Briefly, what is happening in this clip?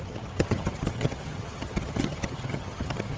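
Steady patter of sleet or rain hitting a surface, full of small sharp ticks.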